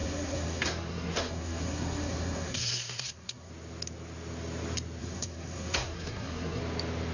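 TIG welding arc on cast aluminum: a steady electrical buzz broken by sharp pops and crackles, with a brief hiss about two and a half seconds in. The arc is misbehaving on oil-contaminated aluminum, with the welder saying they are having issues.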